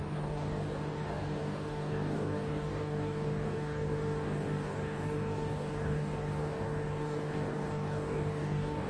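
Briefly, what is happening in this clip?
Boat's outboard motor running at a steady cruising speed, an even drone that holds the same pitch throughout.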